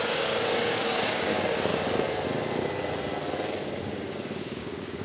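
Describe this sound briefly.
Small Kymco quad's engine running at low speed.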